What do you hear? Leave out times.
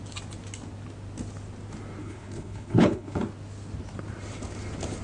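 Kittens scrambling about inside a duvet: faint rustling of the quilted fabric with scattered small clicks and a few soft thumps.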